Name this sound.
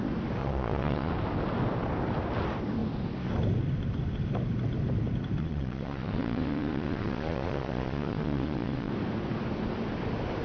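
wind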